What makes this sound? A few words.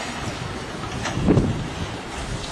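steam locomotive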